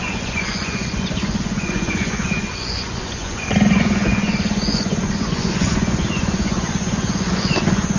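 Courting leopards giving a low, continuous, rasping growl, louder from about three seconds in.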